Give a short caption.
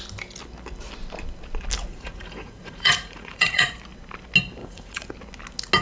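Close-up eating sounds: biting and chewing a sauce-dipped lollipop chicken drumstick.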